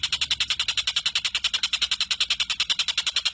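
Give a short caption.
Tengkek buto (Oriental dollarbird) giving its long, harsh chattering call: a very fast, unbroken run of rasping notes.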